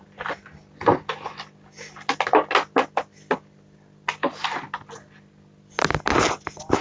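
Clear plastic blister packaging being handled and worked open, with scattered sharp crackles and clicks. About five and a half seconds in come louder knocks and rustling.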